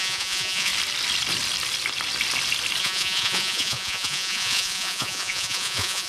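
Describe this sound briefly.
Salmon fillet sizzling skin-side down in hot oil in a frying pan: a steady frying hiss, with a few light clinks of a metal spoon in the pan as oil is spooned over the fish.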